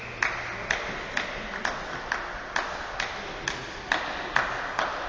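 A tennis ball bounced over and over with a racket, sharp ringing taps about twice a second that stop near the end.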